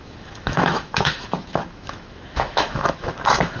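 Think Tank Photo Airport Security V2 roller camera bag being handled, its nylon fabric rustling while its back compartment is opened, with a string of short sharp clicks and scrapes from its straps and fittings.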